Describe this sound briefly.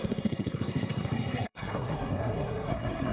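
Riding a motorcycle in traffic: engine running with road and wind noise.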